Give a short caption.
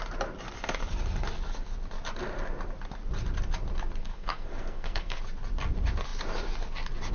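Paper rustling and crinkling as hands push a folded tab through a slot in a rolled paper cone, with many small clicks and scrapes.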